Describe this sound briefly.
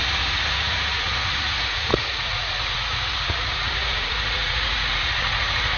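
Distant farm tractor's diesel engine running steadily as it tills a field, a low even hum under a hiss of outdoor noise.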